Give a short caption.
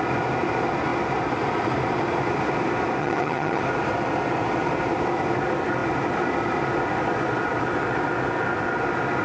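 Steady drone of a tow plane's engine and propeller over rushing airflow, heard from inside a glider's cockpit on aerotow.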